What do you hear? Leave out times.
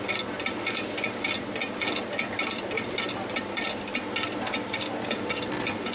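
Homemade low-temperature-difference Stirling engine running.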